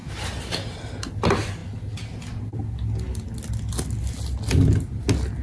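Tall glass candle jars being picked up and set down on a wooden work board: a few sharp knocks, the loudest about one and a half seconds in and two more near the end, over a low steady hum.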